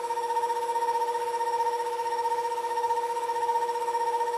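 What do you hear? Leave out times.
KitchenAid Professional 600 stand mixer whipping egg-white batter with its wire whisk.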